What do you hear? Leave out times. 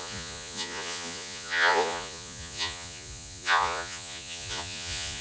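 Prawns, tomatoes and green chillies sizzling in a pan.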